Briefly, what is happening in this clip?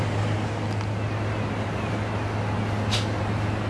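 Steady low mechanical hum of a cruise ship's onboard machinery, heard from its deck.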